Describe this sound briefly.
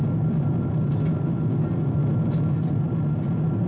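Steady cabin noise of a Boeing 747-8 in flight, heard from a window seat: the roar of its GEnx engines and the airflow over the fuselage.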